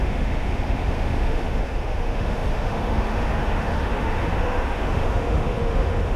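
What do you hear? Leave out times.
Triumph Tiger 900's three-cylinder engine running on the move, its pitch rising in long, slow sweeps and dropping back between them as the bike pulls through the gears, over a steady low rumble and wind rush.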